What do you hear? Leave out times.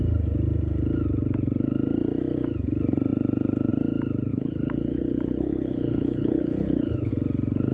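Honda CRF single-cylinder four-stroke trail bike engine, a freshly built 301 being run in, pulling steadily up a rough, rutted trail, with the chassis clattering over the bumps.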